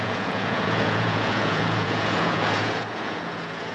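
A steady rushing engine noise with a low hum underneath, swelling toward the middle and easing off over the last second.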